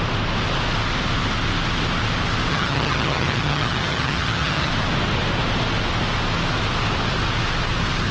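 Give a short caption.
Helicopter in flight: a steady rushing din of rotor and engine noise with a low hum underneath, unchanging in level.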